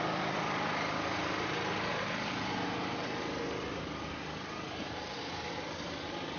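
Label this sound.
engine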